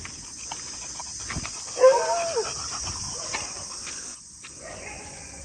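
Crickets chirring steadily, with one short animal call about one and a half seconds in.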